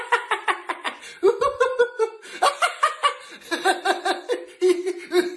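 A man laughing hard: a long run of quick, rhythmic 'ha-ha' sounds with a couple of short pauses for breath.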